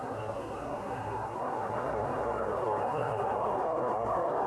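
CRJ-702ER regional jet on approach, the rush of its GE CF34-8C turbofan engines growing steadily louder as it comes nearer.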